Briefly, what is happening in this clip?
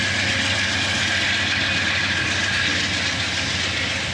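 Amtrak diesel-hauled passenger train passing, a steady noise of wheels running on the rails over a low engine drone.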